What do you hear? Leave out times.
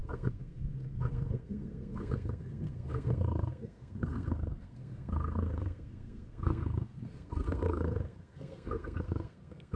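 African lions growling while they feed together on a zebra kill.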